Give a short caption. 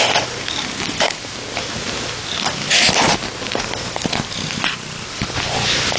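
Chinchilla cat purring, a steady low rumble.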